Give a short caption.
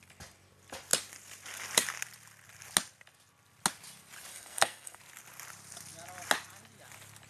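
Machete blade chopping into the roots at the base of a serut (Streblus asper) tree being dug out.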